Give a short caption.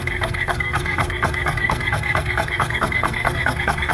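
Homemade single-cylinder, single-acting pneumatic piston engine running on compressed air.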